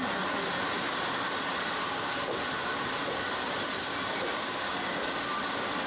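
Steam-hauled train with vintage passenger cars rolling slowly into a station, heard from an open carriage window, with a steady hiss that sets in sharply at the start and holds at an even level.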